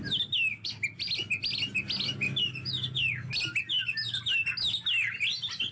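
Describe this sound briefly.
Greater green leafbird (cucak ijo) and oriental magpie-robin (kacer) singing loudly in a fast, unbroken stream of rising and falling whistles and chirps.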